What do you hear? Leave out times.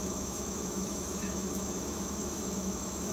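A steady machine hum, low and even, with a faint high whine above it.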